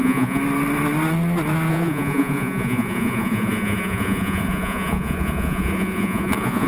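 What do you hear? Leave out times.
A 450 sport quad's single-cylinder four-stroke engine revving hard as it is ridden, its pitch rising and falling over and over with throttle and gear changes.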